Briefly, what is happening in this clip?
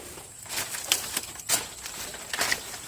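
Dry palm-leaf thatch rustling and crackling as a bundle is handled and laid over a bamboo frame, with irregular sharp crackles.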